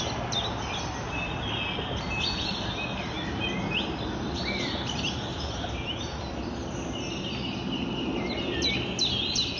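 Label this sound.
birds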